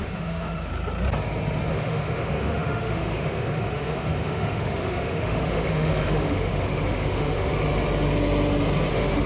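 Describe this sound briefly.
Backhoe loader's diesel engine working under load as the front bucket pushes soil and stones.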